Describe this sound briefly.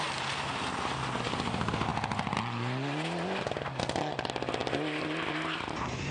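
Mitsubishi Lancer Evolution rally car engine revving hard, its pitch climbing through each gear and dropping at the shifts.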